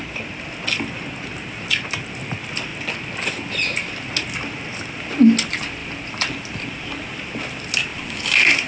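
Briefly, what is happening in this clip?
Close-miked eating: fingers mixing rice and curry against steel plates, with chewing and mouth sounds, heard as scattered soft clicks and crackles.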